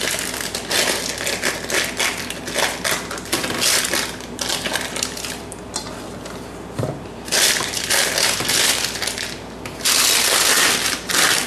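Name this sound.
piping bag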